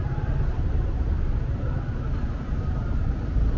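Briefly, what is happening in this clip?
Street traffic of cars and motorbikes running slowly close by: a steady low engine rumble.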